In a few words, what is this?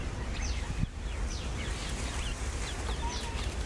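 bird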